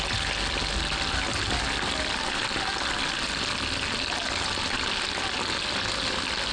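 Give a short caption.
Batter-coated chicken pieces deep-frying in hot oil: a steady, dense sizzle and crackle, with a slotted metal spoon stirring the pieces through the oil.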